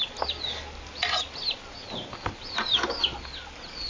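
A bird chirping over and over, short high calls that fall in pitch, two or three a second. A fork clinks twice against a metal cooking pot while steamed vegetables are lifted out.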